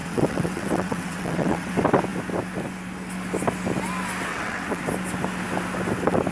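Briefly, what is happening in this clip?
Tourist road train on the move: a steady engine drone, with frequent irregular knocks and rattles from the open carriage jolting along the road.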